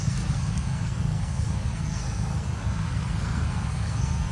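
Steady outdoor background: a constant low rumble under a soft hiss, with faint short high chirps every second or two.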